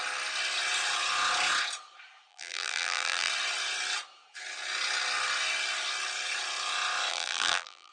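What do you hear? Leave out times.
Carbide chisel held flat against a spinning silver birch bowl blank on a wood lathe, scraping wood off fast and leaving a rough surface.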